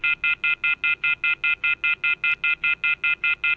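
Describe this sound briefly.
Telephone off-hook warning tone.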